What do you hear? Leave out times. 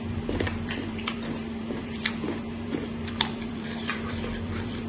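Chewing of crisp raw green mango pieces coated in chili salt, with scattered crunches and clicks.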